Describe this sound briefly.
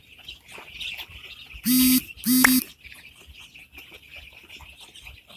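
A large flock of eight-day-old chicks peeping continuously in a dense high chorus.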